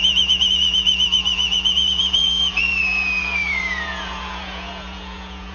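A whistle blown in one long trilling blast, warbling quickly for nearly three seconds. A second whistle tone follows and slides slowly downward in pitch, fading out.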